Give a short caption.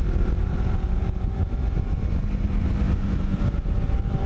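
Riding on a Kawasaki Ninja 650R motorcycle, heard from a handlebar-mounted camera: heavy wind rush on the microphone over the parallel-twin engine, whose note rises and falls with the throttle.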